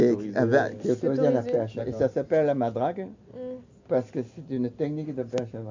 Speech > Conversation / Crowd
old man talking with us